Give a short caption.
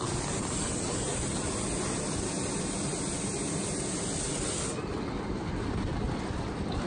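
Steady hissing rumble of electric locomotives and coaches standing at a station platform.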